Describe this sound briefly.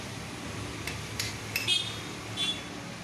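Metal hand tools clinking as a socket wrench is worked on a nut under a motorcycle engine.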